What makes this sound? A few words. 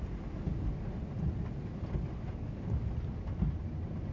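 vehicle interior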